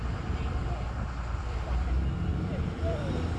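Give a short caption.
Boat engine running with a steady low rumble, with wind and water noise on the microphone.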